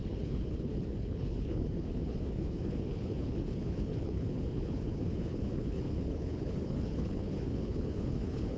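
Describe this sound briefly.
Steady, loud wind rumble on the microphone of a camera mounted outside a car driving at track speed.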